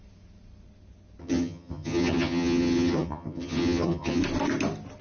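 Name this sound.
sewing machine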